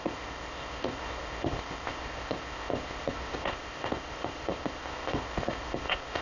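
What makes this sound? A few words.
film crackle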